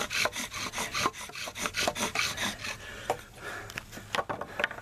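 Bow drill being worked fast: the wooden spindle rasping in the fireboard's notch with each bow stroke, about five strokes a second. A few sharper wooden clicks and knocks follow near the end.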